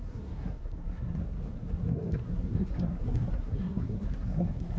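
Car rolling along a rough gravel road, heard from inside the cabin: a steady low rumble of tyres and engine, with scattered small clicks of stones under the tyres.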